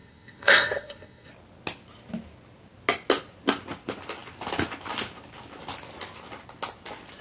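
Handling noises of a plastic mini blender cup and a bag: one sharp plastic click about half a second in, then a run of smaller clicks and crinkling rustles.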